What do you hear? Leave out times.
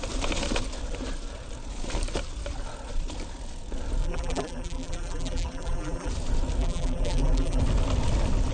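Mountain bike being ridden along a wet, muddy forest trail over roots, heard through an action camera: a continuous rumble of wind and vibration on the microphone, with tyres rolling through the mud and the bike rattling and knocking over bumps.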